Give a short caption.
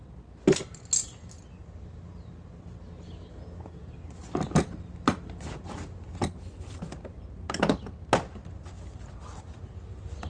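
Metal hand tools clinking as they are set and dropped into a plastic tool case, a dozen or so sharp clinks.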